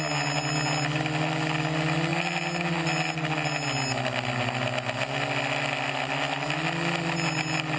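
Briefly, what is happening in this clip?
Hobbyking SK450 quadcopter in flight, heard from on board: four Turnigy Gold 1100kv brushless motors driving 10x4.5 props make a loud, steady buzzing hum.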